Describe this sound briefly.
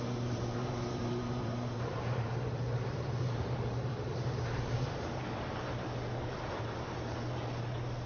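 Steady low hum of heavy machinery at a steel plant, shifting in pitch and level several times.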